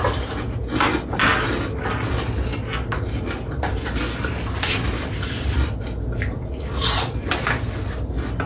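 Close-up eating sounds: wet chewing and mouth smacking, with scattered short sharp clicks.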